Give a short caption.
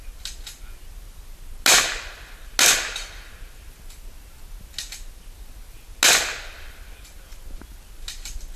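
Handgun shots: five sharp reports, irregularly spaced.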